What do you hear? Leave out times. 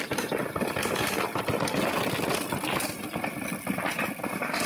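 Mountain bikes descending a rocky trail: tyres crunching and skittering over loose stones, with the frame, chain and suspension clattering. The noise swells and eases several times as the trail gets rougher and smoother.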